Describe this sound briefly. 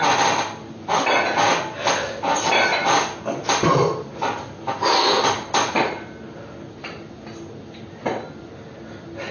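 Metal clinking and rattling from a pair of 8 kg dumbbells, swung out and lowered on repeated bent-over reverse-fly reps.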